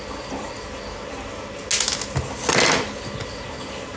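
Small hard objects handled on a wooden workbench: a quick run of sharp clicks about two seconds in, then a louder clattering rattle just before the three-second mark, as the circuit board and metal tweezers are picked up.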